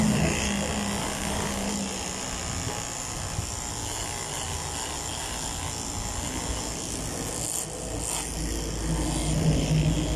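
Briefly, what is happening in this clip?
Electric pet hair clipper buzzing steadily as it shaves a dog's belly fur.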